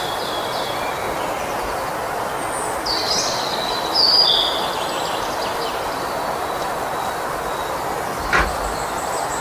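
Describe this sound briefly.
Birds chirping and trilling on and off over a steady background hiss.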